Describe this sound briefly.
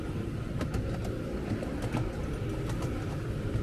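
Miniature railway train running on its track: a steady low rumble with scattered sharp clicks.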